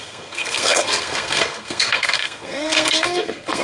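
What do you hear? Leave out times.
Hard plastic toy dinosaurs knocking and clattering against each other and the floor as they are handled in a play fight: irregular sharp clicks and knocks.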